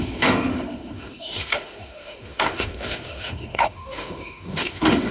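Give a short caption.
Irregular metallic clanks and clicks of hand tools on metal: a long-handled wheel brace turning the wheel nuts of a combine harvester's large front wheel.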